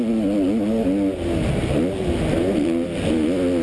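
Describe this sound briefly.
KTM MX2 motocross bike engine heard from the rider's helmet while racing, revving up and falling back over and over as the rider opens and closes the throttle through the corners and straights.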